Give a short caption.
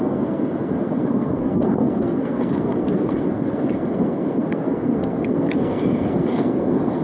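Mediterranean sea washing against a rocky shore.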